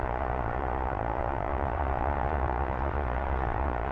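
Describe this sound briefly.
Military helicopter turbine engines and rotors running on an airfield: a steady, unbroken rumble with a hiss on top.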